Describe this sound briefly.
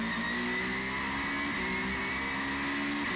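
Ferrari 458 GT2's V8 racing engine at full load, heard from inside the cockpit. Its pitch climbs in steps as the car shifts up through the gears.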